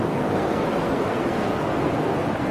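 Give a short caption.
Atlantic Ocean surf breaking on a flat sandy beach: a steady, continuous wash of waves that swells gently now and then, with no single crash standing out.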